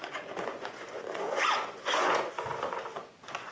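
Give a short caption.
Cardboard box being opened and handled: paperboard flaps scraping and sliding in irregular bursts.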